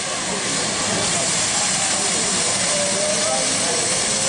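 Steam hissing steadily from BR Standard Class 4 tank locomotive 80097, growing louder about a second in and then holding.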